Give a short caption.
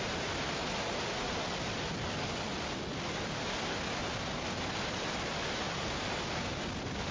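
Muddy floodwater pouring over a weir and rushing downstream: a loud, steady, unbroken rush of water.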